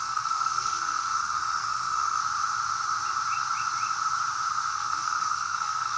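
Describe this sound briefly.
Dense chorus of 17-year periodical cicadas: a steady, unbroken high drone.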